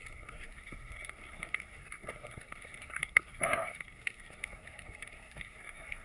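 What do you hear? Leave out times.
Underwater sound through a GoPro's waterproof housing: a steady muffled hum with frequent small clicks and crackles.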